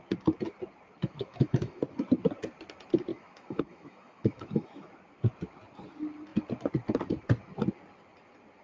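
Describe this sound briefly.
Computer keyboard typing.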